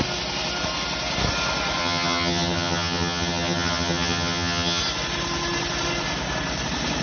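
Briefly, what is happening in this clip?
Homemade bandsaw sawmill running steadily, its stationary engine driving the band blade.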